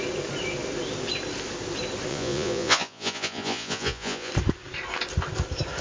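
A bow shot at a wild turkey tom: one sharp snap about two and a half seconds in, then a rush of wing flapping, rustling and low thumps as the hit bird thrashes in the corn stubble.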